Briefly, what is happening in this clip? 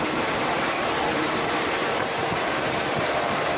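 Running noise of a Series 115 electric train heard inside a motor car at speed.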